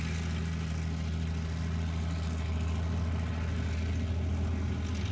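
Soviet BMP-1 tracked infantry fighting vehicle driving past at speed, its UTD-20 V6 diesel running loud and steady over the noise of the tracks. The engine note steps slightly higher near the end.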